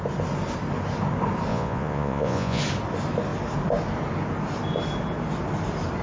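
Marker writing on a whiteboard: steady scratchy strokes with a few short squeaks as the digits are written.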